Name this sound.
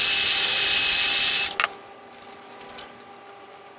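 heat gun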